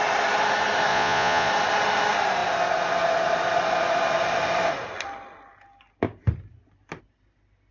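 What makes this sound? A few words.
hair dryer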